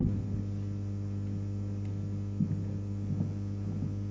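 Steady electrical mains hum, with one sharp thump shortly after the start and a softer knock about two and a half seconds in.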